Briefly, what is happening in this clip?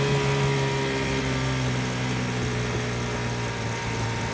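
1980 Sea King (Chrysler) 15 hp two-cylinder two-stroke outboard running under way.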